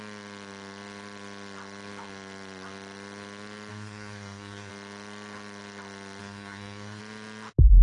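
A steady buzzing hum holding one pitch, then a sudden loud, deep rumble about seven and a half seconds in.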